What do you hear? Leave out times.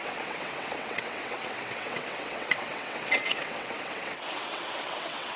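Shallow river water flowing steadily over rocks, with a few scattered small clicks and taps from hands working close by.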